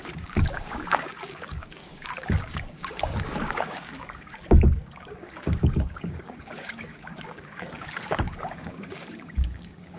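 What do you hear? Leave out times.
Kayak paddling: the paddle blades dip and splash in the water in uneven strokes, with drips and small splashes between them.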